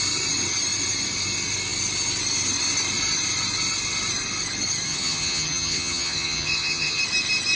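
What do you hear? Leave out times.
Body handle of a vacuum roller slimming machine running with its suction on: a steady high-pitched whine made of several tones over a low hum.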